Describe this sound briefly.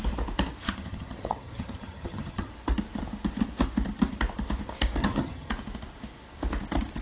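Typing on a computer keyboard.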